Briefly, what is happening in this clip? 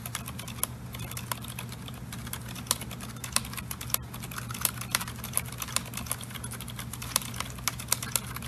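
Continuous fast typing on a mechanical keyboard fitted with Gazzew Boba U4 silent tactile switches (68 g springs): a rapid, uneven stream of short key clicks, over a steady low hum.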